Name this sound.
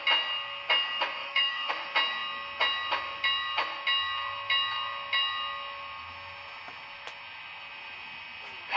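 model train sound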